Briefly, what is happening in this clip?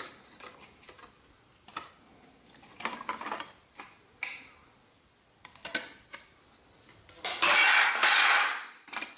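Irregular clicks and clatter of flat-screen TV parts being handled and set down during disassembly.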